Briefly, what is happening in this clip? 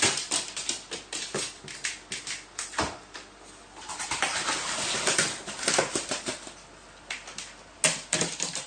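Carrion crow bathing in a plastic bucket of water.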